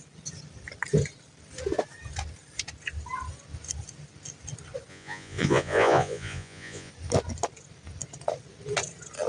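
Irregular light plastic clicks, taps and rattles as a removed Toyota Corolla interior door handle is handled and turned over, with a louder cluster of knocks about five and a half seconds in.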